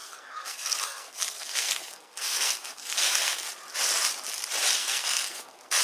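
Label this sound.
footsteps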